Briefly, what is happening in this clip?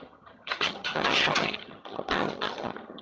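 Several short knocks and handling clatter as a laptop is set down and shifted on top of a clothes dryer.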